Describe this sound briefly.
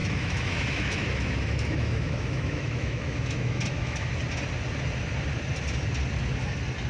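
Jeepney's diesel engine running steadily at low speed in slow traffic, heard from inside the open passenger cabin, with a constant low hum and scattered light clicks and rattles.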